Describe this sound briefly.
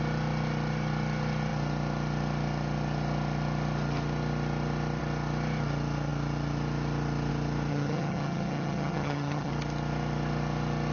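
Small gas engine of a 27-ton Champion hydraulic log splitter running steadily.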